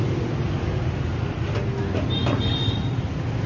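Steady low rumble of street traffic, with a couple of sharp clicks and a brief high-pitched squeal a little past halfway.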